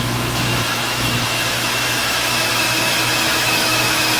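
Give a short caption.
DeWalt 20-volt cordless drill driving a 2-inch hole saw into stainless steel: a steady motor whine under load, its pitch sagging slightly as the cut goes on.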